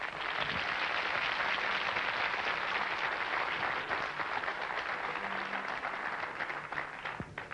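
Audience applauding: many hands clapping together, starting just after the beginning and dying away near the end.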